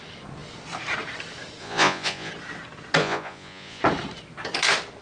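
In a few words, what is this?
chainsaw parts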